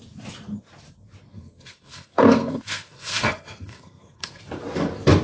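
Knocks and handling clatter as wooden and plastic knife-handle parts are picked up and fitted onto a threaded rod on a workbench. The loudest knock comes about two and a half seconds in, and another follows near the end.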